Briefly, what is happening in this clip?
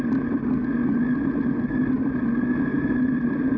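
Triumph Tiger 800XC's three-cylinder engine running steadily as the motorcycle rides a dirt trail.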